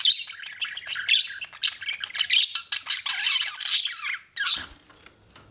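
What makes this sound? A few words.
budgie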